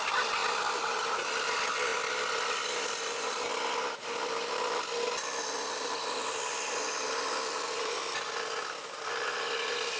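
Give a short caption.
Makita scroll saw running, its blade cutting through thin plywood.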